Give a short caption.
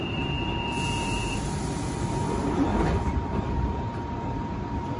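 Central line 1992 Stock tube train running in the tunnel, heard from inside the carriage.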